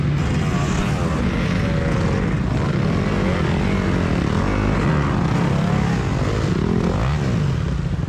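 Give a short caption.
Several off-road dirt bike engines running and revving hard together, rising and falling in pitch, as the bikes are worked up a muddy, rutted climb under heavy load.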